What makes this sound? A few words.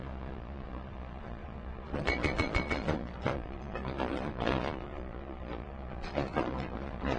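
hydraulic breaker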